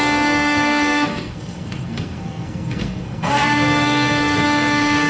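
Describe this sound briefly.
Windshield washer pump of a 2012 Ram 1500 whining as it sprays fluid onto the windshield.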